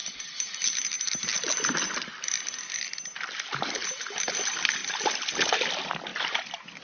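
Hooked rainbow trout thrashing and splashing at the water's surface as it is reeled in close to the bank, in irregular bursts.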